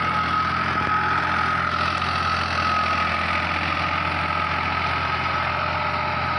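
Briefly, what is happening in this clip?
New Holland diesel tractor engine running steadily under load while driving a rotavator through the soil, a constant low drone with a steady high whine over it. It holds one even note throughout.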